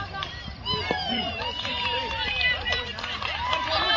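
Spectators and players at a youth baseball game shouting and yelling at once, with many voices overlapping in rising and falling calls, as a play is made at second base.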